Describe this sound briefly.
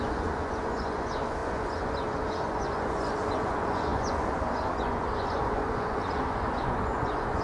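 Irish Rail 8100 class DART electric multiple unit running away into the distance, a steady rumble with a constant hum that slowly fades.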